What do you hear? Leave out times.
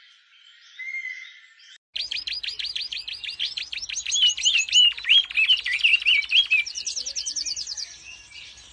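Red-naped ibis calling: rapid series of high, quick notes, some bending up and down in pitch.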